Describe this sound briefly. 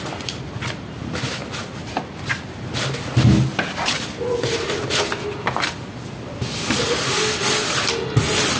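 Paper euro banknotes being counted by hand and dropped onto a pile: a run of faint flicks, rustles and soft slaps of the notes.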